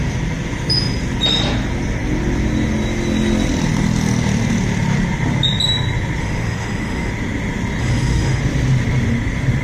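A low, steady engine rumble, with a few brief high clicks.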